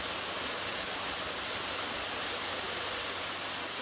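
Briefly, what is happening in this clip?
Water pouring from a wooden flume onto an overshot waterwheel.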